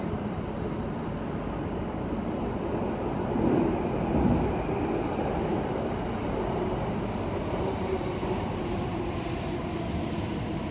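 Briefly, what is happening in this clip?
Inside a Bombardier Movia C951 driverless metro car in motion: the steady rumble of wheels and running gear on the track.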